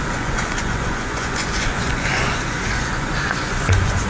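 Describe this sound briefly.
Pages of a thick glossy catalog being handled and turned, giving scattered soft paper ticks and flicks over a steady hiss.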